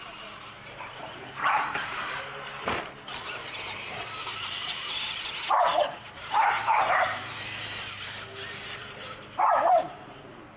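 A dog barking as it chases a radio-controlled car: about six sharp barks, including three quick ones in a row in the middle.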